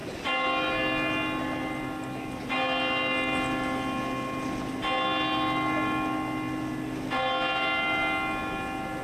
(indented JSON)
{
  "title": "Place des Héros, Arras, France - Atmosphere on Heroes Square, Arras",
  "date": "2020-01-17 11:56:00",
  "description": "People and chimes in Arras, Heroes Square, Binaural, Zoom H3VR",
  "latitude": "50.29",
  "longitude": "2.78",
  "altitude": "78",
  "timezone": "Europe/Paris"
}